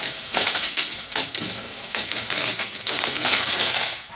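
Airsoft guns firing in rapid, irregular bursts of sharp clicks and rattling clatter, tailing off near the end.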